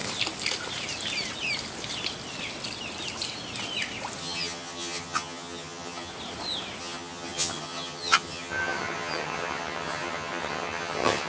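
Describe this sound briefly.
Birds chirping.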